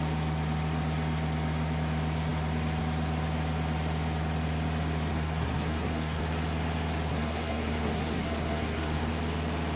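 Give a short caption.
TimberKing 2020 portable bandsaw mill running steadily, its engine and Kenne-SAW band blade sawing a slab off a log.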